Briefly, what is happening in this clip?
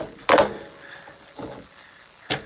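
Plastic paper trimmer being set down on a craft table and cardstock handled.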